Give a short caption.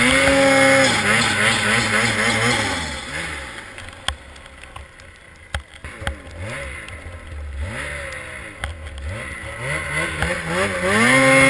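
Ski-Doo Freeride 850 turbo two-stroke snowmobile engine revving hard in deep snow. The throttle is blipped over and over, so the engine pitch dips and climbs many times.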